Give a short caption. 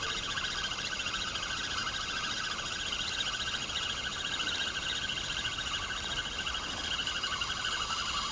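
Spinning reel on a feeder rod being cranked steadily to bring in a hooked fish: a continuous high-pitched whir from the reel.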